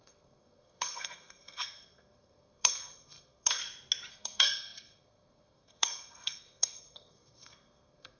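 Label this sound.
cutlery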